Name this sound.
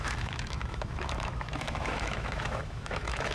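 fishing pellets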